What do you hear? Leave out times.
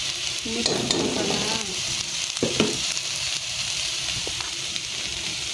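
Sliced bitter gourd frying with a steady sizzle in a metal pan.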